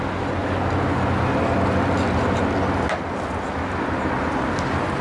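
Steady street traffic noise, swelling slightly over the first couple of seconds and then holding, with a single sharp click about three seconds in.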